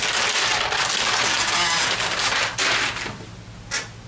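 Brown wrapping paper crinkling and rustling as it is pulled off a bundle of folded clothes. It stops about three seconds in, and a single soft tap follows near the end.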